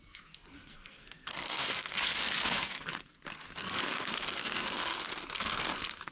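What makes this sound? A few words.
plastic bag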